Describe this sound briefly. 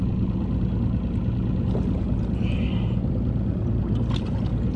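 Outboard motor idling steadily.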